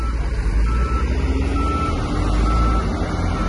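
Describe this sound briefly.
Heavy earthmoving machine's diesel engine running, with a reversing alarm beeping at a steady, even pace.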